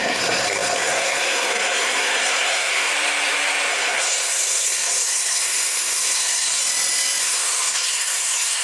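Evolution R255SMS sliding mitre saw starting up, its motor rising in pitch over the first couple of seconds, then its multi-material blade cutting through a thin mild steel angle section with a steady loud grinding. A higher whine joins about four seconds in and holds to the end.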